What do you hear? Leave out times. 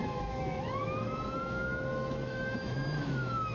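Siren wailing.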